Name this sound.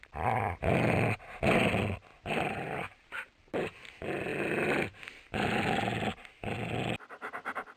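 dog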